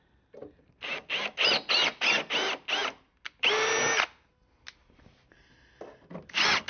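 Cordless drill running a greased thread tap into a hole in an aluminum rock slider. It goes in a quick series of short trigger pulses, then two longer runs, the motor whine rising in pitch each time it spins up.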